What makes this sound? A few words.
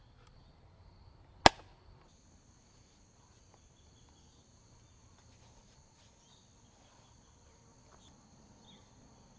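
multi-tool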